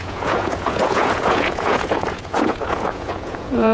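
Scuffling footsteps on the ground: a run of irregular shuffles and steps starting about half a second in, as the boys jostle one another.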